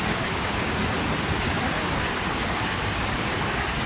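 Steady rush of a pump-fed artificial waterfall, water falling in several streams over rock faces into a shallow pool.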